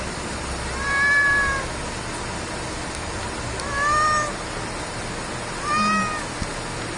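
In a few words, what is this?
cat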